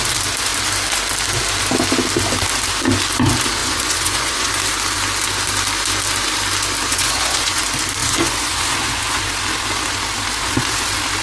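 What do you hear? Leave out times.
Shredded vegetables and glass noodles sizzling in butter in a frying pan as they are stirred and tossed, a steady hiss broken by scattered clicks and knocks of the utensils against the pan.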